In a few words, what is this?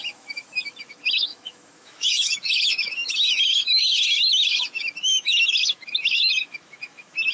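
duck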